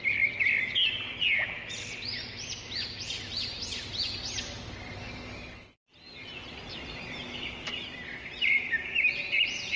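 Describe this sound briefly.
Small birds chirping in quick bursts of short, high notes, over a faint steady outdoor background.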